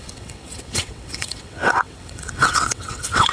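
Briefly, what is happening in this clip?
Glossy glitter slime squeezed and pressed between the fingers, making irregular sticky clicks, pops and squelches in bursts, with a few short squeaks and quiet pauses between handlings.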